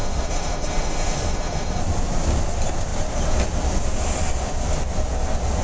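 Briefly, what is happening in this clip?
Steady low drone of a Volvo B11R bus's inline-six diesel and road noise heard from inside the cabin at highway speed. A horn sounds over it.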